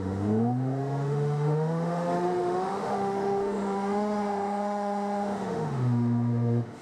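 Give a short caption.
Toyota Landcruiser 80 series engine revving under load on a steep clay hill climb.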